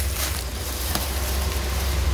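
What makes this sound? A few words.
fan handling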